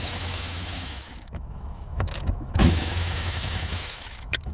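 Milwaukee cordless ratchet running in two bursts of about a second and a half each, spinning out 10 mm bolts, with a third burst starting right at the end.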